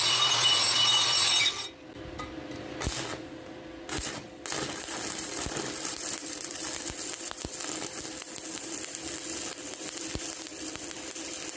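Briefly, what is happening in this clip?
Stick (SMAW) welding arc crackling steadily with many fine pops as the electrode burns in an overhead joint.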